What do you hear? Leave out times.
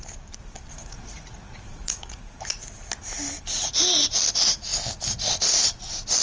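Baby laughing in runs of short, breathy, wheezy giggles, with a few brief squeals among them.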